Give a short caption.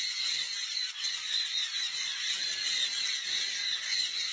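A flock of sun and jenday conures screeching without a break, many high-pitched calls overlapping.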